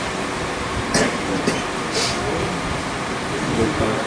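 Steady background hum and hiss of room noise, with three brief soft swishes between about one and two and a half seconds in.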